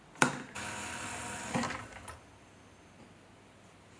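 A sharp knock, about a second of steady hiss, a second knock, then near quiet.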